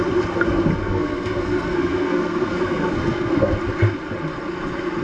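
Underwater pool ambience picked up by a submerged camera: a steady low rumble and hum with faint clicks, and one short knock about four seconds in.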